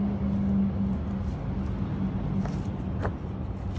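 A steady low mechanical hum with a held tone that eases off after about three seconds. A couple of light clicks come near the end as the framed embroidery is handled.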